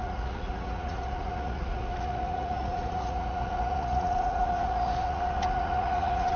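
A steady high whine from a small electric motor, one held tone with a fainter one above it, unchanging in pitch; a few faint high chirps now and then.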